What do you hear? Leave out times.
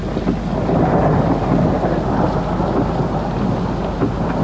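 Thunder rumbling.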